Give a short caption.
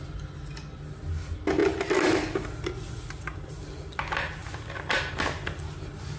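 Knocks as a glass blender jar is set on its base, a few small clicks.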